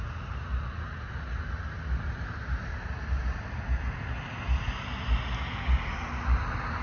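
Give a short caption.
BMW X5 xDrive35d's 3.0-litre straight-six turbodiesel idling steadily.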